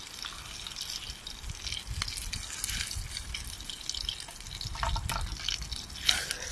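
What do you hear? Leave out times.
Small wood fire crackling inside a folding steel camp stove, with a few sharp pops and a faint sizzle from the pan on top.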